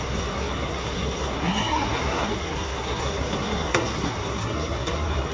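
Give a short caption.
Wheel loader's diesel engine running steadily as it drives and digs.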